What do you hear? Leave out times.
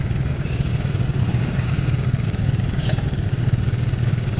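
Motor scooter engine running while riding on a wet road.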